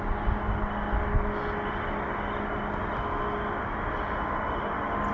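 Ski-area snowmaking machines running full blast: a steady mechanical whoosh with a few steady hum tones in it.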